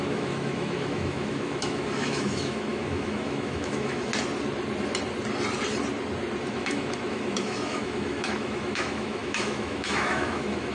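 Metal ladle stirring bukayo, shredded coconut boiling in thick muscovado-sugar syrup, in a nonstick frying pan, with about ten sharp, irregular clinks as it knocks the pan. A steady low hum runs underneath. The candy is nearly cooked and is being reduced until it thickens.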